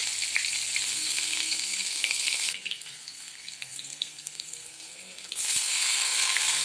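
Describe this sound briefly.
Chopped onions sizzling in hot oil in a kadhai, the sizzle starting suddenly as they go into the pan, with a flat spatula stirring them.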